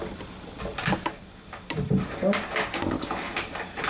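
A handful of light, sharp clicks and taps of metal engine parts with paper rustling, as a wrist pin is pushed through a piston and the con-rod small end of a PM Tuning 54 mm top end to seat the piston.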